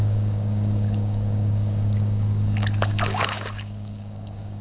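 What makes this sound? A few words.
water splash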